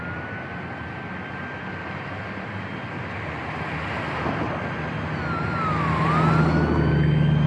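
City traffic with distant emergency-vehicle sirens: a steady rush of traffic and engine rumble that grows louder near the end, under siren tones that mostly hold one pitch. One siren dips and climbs back about five and a half seconds in, and a second, higher siren joins about two and a half seconds in.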